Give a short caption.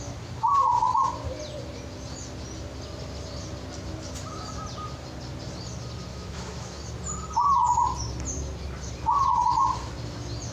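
Zebra dove (perkutut) cooing.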